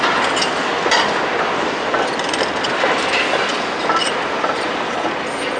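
Hydraulic excavator at work on a building demolition: a steady machine noise with scattered clanks and clinks of metal and rubble, the sharpest about half a second in and another about two and a half seconds in.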